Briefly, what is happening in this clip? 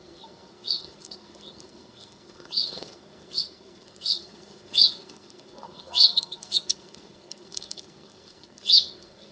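Small songbirds chirping at a feeder.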